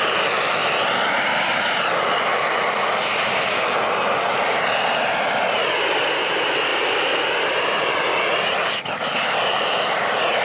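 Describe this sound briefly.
Gas-canister blowtorch burning steadily as its flame singes the leftover down off a plucked drake.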